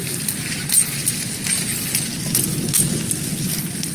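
Bicycle riding over a bumpy grass-and-dirt path: a steady low rumble with irregular sharp metallic clinks and rattles from the bike, the loudest about 0.8 and 2.8 seconds in.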